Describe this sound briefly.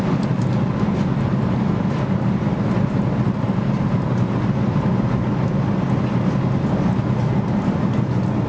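Motor boat's engine running steadily under way: a loud, constant low drone over a steady hiss.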